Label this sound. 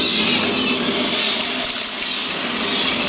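seed pouring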